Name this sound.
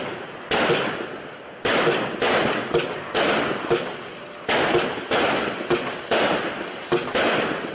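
firework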